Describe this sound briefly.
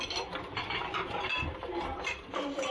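Cutlery and china plates clinking and tapping irregularly as a spoon serves food onto a plate and forks work at plates.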